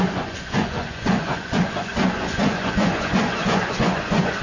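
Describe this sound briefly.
GWR 5101 Class 2-6-2T steam tank engine No. 4160 pulling away with its cylinder drain cocks open.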